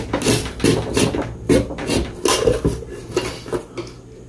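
Irregular small clicks and scrapes of a hand tool working at a subwoofer's voice-coil former and spider, several a second, dying down about three and a half seconds in.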